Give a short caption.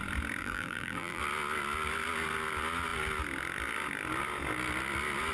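Honda TRX300EX quad's single-cylinder four-stroke engine, revving up and falling back over and over under hard throttle on a dirt motocross track, heard from the rider's helmet camera.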